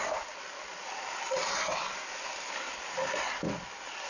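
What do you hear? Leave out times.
Spaghetti, chicken and vegetables being tossed in a hot nonstick wok with two plastic spatulas: a soft sizzle under scraping, with a few light knocks of the spatulas against the pan.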